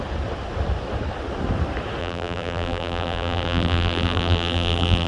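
Rushing flash-flood water with wind buffeting the microphone, as a car drives through the water flowing over the road and the hiss of splashing grows louder as it nears. The sound cuts off suddenly near the end.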